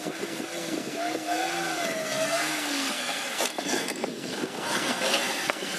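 Supercharged 49cc four-stroke single of a Honda Monkey Z50 pit bike revving, its pitch rising and falling, then running rougher. A sharp knock comes near the end, and the sound drops away abruptly.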